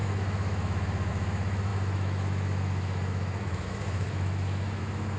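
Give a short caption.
Wheel Horse C-120 lawn tractor's single-cylinder engine running at a steady speed, with a strong low hum and only slight rises and falls in level.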